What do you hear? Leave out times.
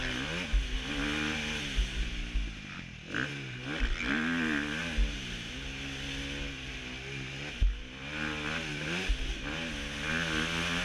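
Motocross bike engine heard from the rider's helmet camera, revving up and falling back again and again as it is ridden hard around the track. Low rumble and occasional thumps from wind on the microphone and the bike landing over bumps.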